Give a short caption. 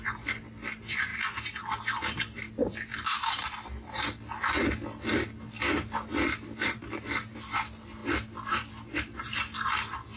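Ice being crunched and chewed close to a clip-on microphone. Bouts of rapid cracking as the pink-and-white ice breaks between the teeth alternate with quieter grinding and chewing.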